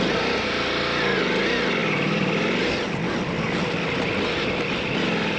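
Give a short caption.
Motorcycle engine running under way on a dirt track, its pitch rising and falling several times with the throttle.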